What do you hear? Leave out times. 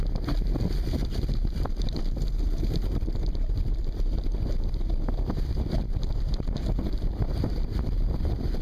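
Mountain bike riding over a rough dirt trail, heard from a handlebar-mounted camera: wind buffeting the microphone as a steady low rumble, with constant small rattles and knocks as the bike goes over bumps.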